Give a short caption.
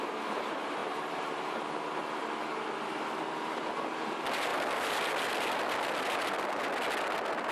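Moving bus heard from inside the cabin: steady engine and road noise.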